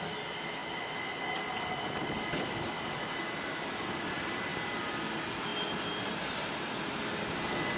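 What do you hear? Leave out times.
Light rail car rolling past close by on jointed street track: wheel rumble with clicks over the rail joints, and the wheels squealing in steady high whines as it takes the curve.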